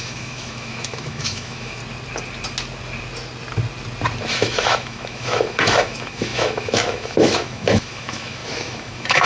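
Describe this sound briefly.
Wooden spoon working a bulgur salad in a plastic bowl and scraping it out into a glass dish.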